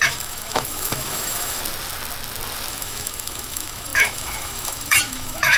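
Oil sizzling on a flat griddle as sweet pumpkin hotteok fry, with several sharp metal clinks as stainless-steel hotteok presses are set down on and lifted off the pancakes; the loudest clink comes a little past four and a half seconds in.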